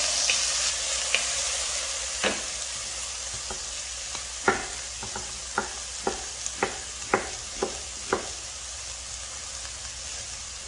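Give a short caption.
Diced pork sizzling in a little oil in a pan, with a knife chopping onion on a wooden cutting board in sharp single knocks.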